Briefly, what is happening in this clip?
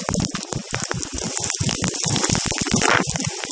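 Snowboard sliding and turning over snow: an uneven scraping hiss with many small crackles.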